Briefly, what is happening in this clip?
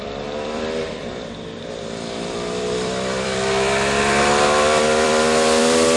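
A motorcycle accelerating towards and past.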